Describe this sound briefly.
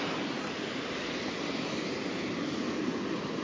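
Ocean surf breaking on a sandy beach.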